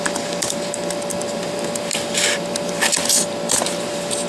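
Typing on an HP laptop keyboard: scattered key clicks, a few at a time with short pauses, over a faint steady hum.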